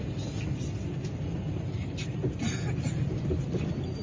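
Steady bus engine and road rumble heard from aboard a bus moving through busy city traffic. A vehicle horn toots briefly right at the start, and there are a couple of short hisses midway.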